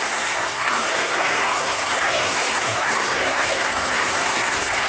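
Audience applauding steadily, a dense patter of clapping with a few voices calling out over it.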